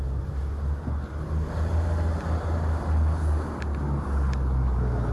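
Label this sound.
traffic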